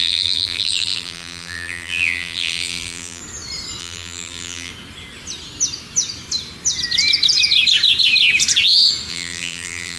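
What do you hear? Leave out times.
Birds singing.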